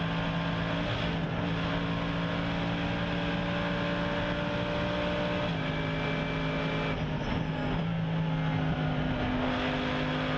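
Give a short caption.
Mercedes-Benz SLS AMG GT3's naturally aspirated 6.2-litre V8 racing engine under hard running, heard from inside the cockpit. The engine note holds steady for stretches and jumps in pitch at each gear change, several times, over tyre and wind noise.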